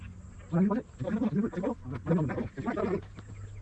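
A man's voice calling out in short bursts with no clear words, over a faint steady low hum.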